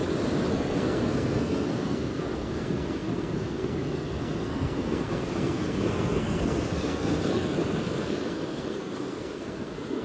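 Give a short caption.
Sea surf and wind on the microphone.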